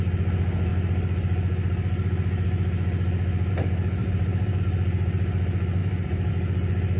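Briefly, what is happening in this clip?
A fishing boat's engine running steadily, a low even drone that does not change, with a couple of faint clicks.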